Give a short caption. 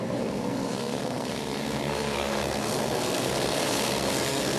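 A pack of flat track racing motorcycles running at full throttle around a dirt oval.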